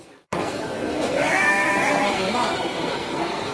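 A sheep bleating once, a drawn-out wavering call about a second in, over people talking. Near the start the sound fades to silence for a moment and then cuts back in.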